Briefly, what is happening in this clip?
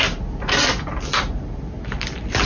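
Hand-packing sounds from silver foil bubble mailers, paper and labels: irregular light taps and clicks as items are set down and handled.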